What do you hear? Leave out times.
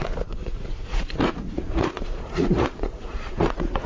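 Frozen matcha ice being bitten and chewed: dense, continuous crunching.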